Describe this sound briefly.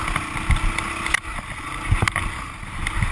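Dirt bike engine running over a rough trail, with frequent sharp knocks and clatter.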